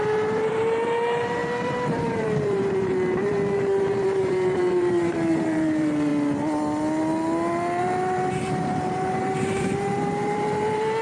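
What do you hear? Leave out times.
Yamaha R6 600cc inline-four racing engine at high revs, its note climbing under acceleration and falling away under braking, with several sudden jumps in pitch at gear changes.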